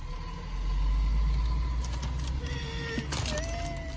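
Low rumble inside a car's cabin, strongest in the first half, with a short rustle or knock near the end.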